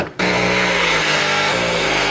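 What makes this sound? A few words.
press tool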